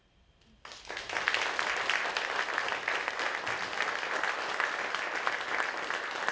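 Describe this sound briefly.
A hush of near silence.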